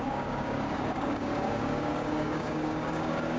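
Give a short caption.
Inside the cabin of a 1979 Porsche 930 Turbo, its air-cooled turbocharged flat-six is driven hard on track.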